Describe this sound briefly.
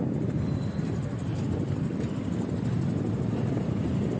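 Steady rush of wind and engine noise heard from a moving motorbike or scooter, the wind buffeting the phone's microphone.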